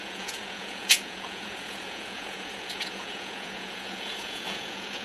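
Bombay duck fish cooking in its own juices and vinegar in a kadai over a gas burner: a steady, even hiss over a constant low hum, with one sharp click about half a second in.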